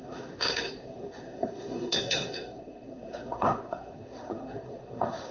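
A soft dough kneaded by hand in a glass bowl, giving about five short, irregular knocks and clinks on the glass, the loudest a little past the middle.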